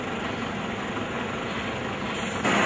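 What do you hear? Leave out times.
Roadside traffic noise from a queue of cars and trucks.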